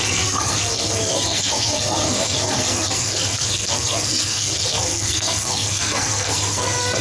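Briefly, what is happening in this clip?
Potato chips frying in hot oil in a small steel bowl, a faint steady crackling sizzle. A few short animal calls sound over it.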